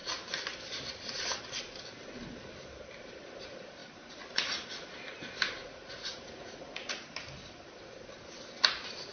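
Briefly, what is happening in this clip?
Origami paper being folded by hand: soft, scattered rustles and crinkles, with a few sharper, crisp creasing snaps.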